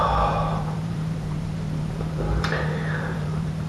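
A man breathing out after a sip of stout, the breath fading away over about a second, then a short breath about two and a half seconds in; a steady low hum runs underneath.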